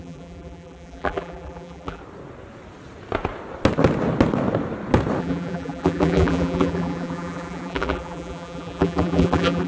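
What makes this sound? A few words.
fireworks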